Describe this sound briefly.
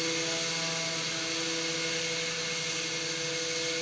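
Random orbital sander with 80-grit paper sanding the bare wooden strip hull of a kayak. It gives a steady motor whine over a sanding hiss, and its pitch shifts slightly now and then as the sander is moved and pressed.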